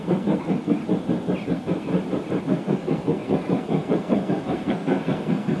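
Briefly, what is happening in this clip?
Steam locomotive working a passenger train.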